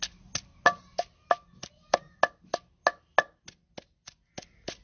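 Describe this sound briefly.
Long wooden pestle pounding garlic and ginger with dry spices in a heavy stone mortar.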